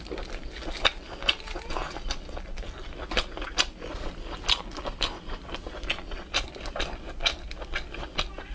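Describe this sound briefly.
Close-miked chewing and biting of sausage: a dense, irregular run of sharp wet clicks and crunchy crackles from the mouth.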